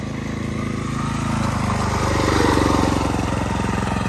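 Scratch-built off-road scooter's Predator 224 single-cylinder four-stroke engine running under way as it is ridden past, growing louder to its loudest about three seconds in, then steady.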